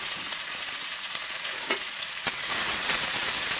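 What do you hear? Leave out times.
Chopped okra frying in hot oil in a pan.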